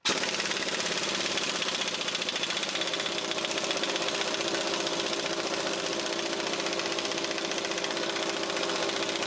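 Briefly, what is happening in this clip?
Ingersoll Rand air impact wrench hammering steadily as it drives the forcing screw of a ball joint press, pushing a rusty ball joint out of its steering knuckle.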